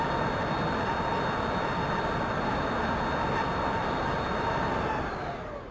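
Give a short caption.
Hacker A60-16L electric motor spinning a 203 mm single-piece 3D-printed ABS fan at 35% power.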